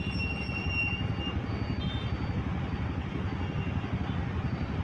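Busy street traffic with motorcycles idling and passing: a steady low engine rumble, with a faint high whine during the first second and a half.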